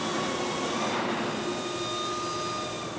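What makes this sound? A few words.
machinery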